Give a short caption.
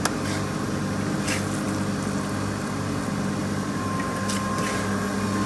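Baader 694 meat-bone separator running steadily under load as it presses cod into mince, a constant low hum with a deep drone. A few short clicks come now and then.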